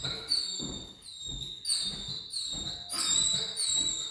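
Footsteps of a person walking a small dog on a leash across a laminate floor, about two steps a second. Each step comes with a short, high metallic clink that rings briefly.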